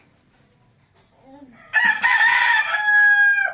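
A rooster crowing once, starting about halfway through: a loud call with a rough opening and a long held final note that drops away at the end.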